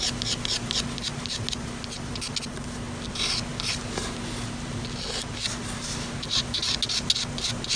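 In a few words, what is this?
pen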